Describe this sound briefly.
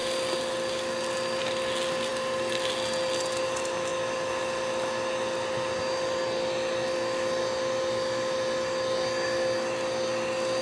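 Vacuum cleaner running steadily with a constant motor hum, with scattered crackles of dry debris being sucked up.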